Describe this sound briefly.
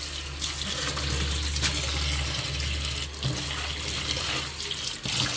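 Kitchen tap running into a stainless steel sink while hands swish, splash and squeeze wet wild garlic shoots in the water, with small clicks and knocks of handling. A low hum comes and goes underneath.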